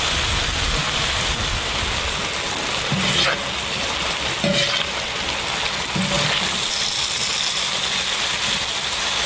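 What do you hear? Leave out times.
Mushrooms sizzling steadily in a pan of mushroom cream sauce, stirred now and then with a wooden spatula that adds a few light clicks.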